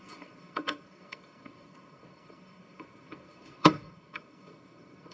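Small plastic clicks and ticks as a flathead screwdriver pries at the seam of an internet gateway's white plastic case, with one sharp, loud click about two-thirds of the way through.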